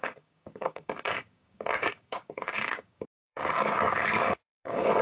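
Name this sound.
sand crushing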